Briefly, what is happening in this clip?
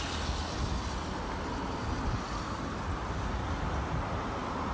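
Road traffic.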